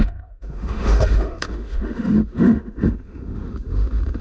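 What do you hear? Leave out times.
Underwater sound picked up by a diver's action camera: a constant low rumble of water moving against the housing, with many sharp clicks and knocks as the freediver swims and handles the speared fish.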